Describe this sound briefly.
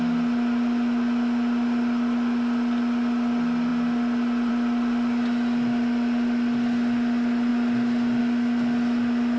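Epson F2100 direct-to-garment printer running while it prints a shirt: a steady machine hum with one strong low tone.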